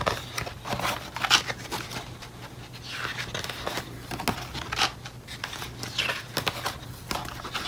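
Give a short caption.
Pages of a large hardcover scrapbook being turned and smoothed flat by hand: quiet, scattered paper rustles, swishes and light taps, over a faint steady low hum.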